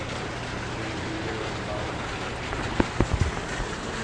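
Heavy rain pouring steadily in a thunderstorm, with a short cluster of sharp knocks about three seconds in.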